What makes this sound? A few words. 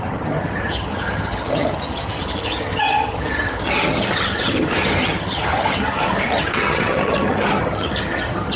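bird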